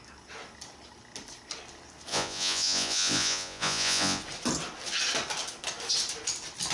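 Siberian husky's claws clicking and scrabbling on a hardwood floor as it pounces and paws, an irregular run of quick clicks and scuffs starting about two and a half seconds in.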